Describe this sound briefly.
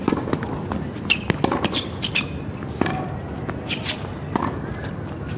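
Tennis ball bouncing on a hard court and being struck by rackets.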